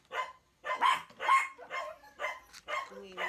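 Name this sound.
dog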